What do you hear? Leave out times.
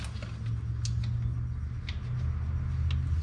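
Scattered light clicks, taps and rustling as a serpentine drive belt is worked by hand around the engine's pulleys, over a steady low hum.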